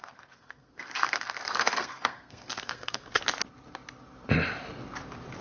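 Paper tea packet being handled and opened: a dense, crackly crinkling for a few seconds, followed by a brief thump about four and a half seconds in.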